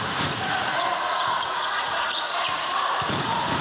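Basketball arena ambience during live play: spectators' voices and a basketball bouncing on the hardwood court.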